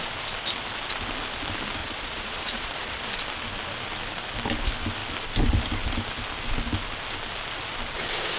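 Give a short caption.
Steady rain falling, an even hiss throughout.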